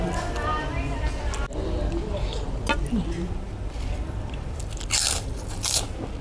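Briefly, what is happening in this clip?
Close-up eating sounds: a person chewing a mouthful of chicken porridge.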